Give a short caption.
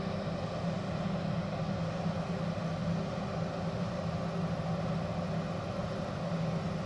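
Steady low mechanical hum with a constant drone, unchanging throughout.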